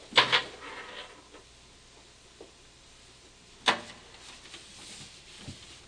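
Handling knocks and clunks as an acoustic guitar is picked up and its strap slung on: two sharp knocks about half a second in and another loud one about four seconds in, with a fainter knock shortly before the end.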